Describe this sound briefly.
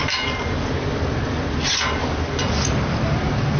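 Steel rotisserie spits clinking and scraping against metal as whole raw chickens are threaded onto them.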